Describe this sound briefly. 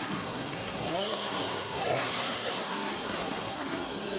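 Several chainsaws revving up and dropping back to idle over and over, a dense, buzzing engine sound with repeated surges, mixed with crowd voices and shrieks.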